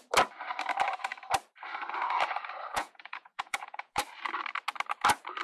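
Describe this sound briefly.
Small magnetic balls snapping together with sharp, irregular clicks as sheets of them are pressed into place.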